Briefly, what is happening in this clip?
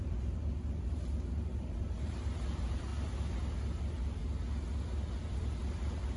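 Harbour ferry under way: a steady, deep engine rumble, with wind on the microphone and water noise above it.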